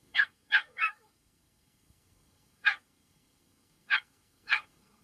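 A small dog barking six short barks: three in quick succession, a single one about two seconds later, then two more near the end.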